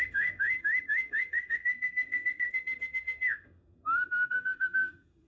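A person whistling a fast run of short, rising chirping notes, about six or seven a second, then after a brief pause a shorter run at a lower pitch: calling a racing pigeon in through the loft trap.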